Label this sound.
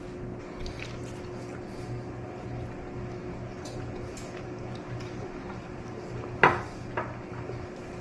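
dishes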